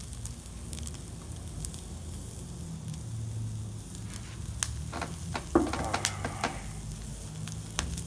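Giant beef-and-vegetable skewer sizzling over hot charcoal, with small crackling clicks from the fire, over a steady low hum.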